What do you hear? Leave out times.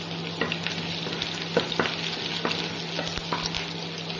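Chopped onions sizzling in hot oil in a frying pan.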